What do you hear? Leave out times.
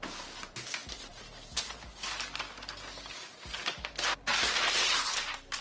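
Crinkling and rustling of a MacBook Pro's paper-like protective wrap as the laptop is lifted out of its box and the wrap is peeled off, with scattered light taps and knocks.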